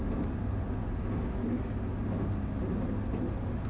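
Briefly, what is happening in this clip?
Electric commuter train running along the track, heard from behind the driver's cab.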